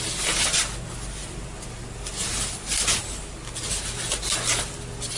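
Pages of a paperback book being flipped through: a few short, soft papery riffles spread a second or two apart.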